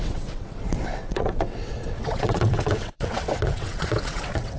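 Water splashing and irregular knocks and clatter against the side of a fishing boat as a line-tangled pike is scooped into a landing net, with a brief break in the sound about three seconds in.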